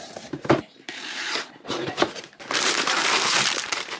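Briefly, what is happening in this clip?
Clear plastic wrapping crinkling and rustling as it is handled. It comes in a few short bursts.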